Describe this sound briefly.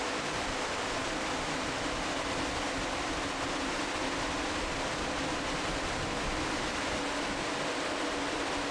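Steady whooshing of many graphics-card cooling fans on a GPU mining rig running under load with fans at about 80%, with a faint steady hum under the rush of air.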